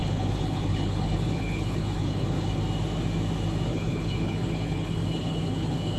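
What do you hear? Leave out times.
Log truck's diesel engine running steadily to power its truck-mounted knuckleboom log loader, a constant low drone with a faint high steady tone over it.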